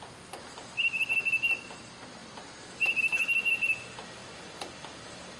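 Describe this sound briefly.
Northern mockingbird singing.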